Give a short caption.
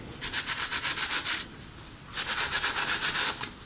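A stiff hand brush scrubbing model-ship sail pieces in a tub of water, in separate bursts of quick back-and-forth strokes.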